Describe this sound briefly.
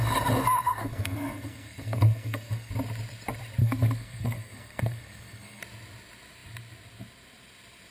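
Steady low rumble of a bicycle rolling over wet city streets, picked up through a handlebar-mounted GoPro Hero 2.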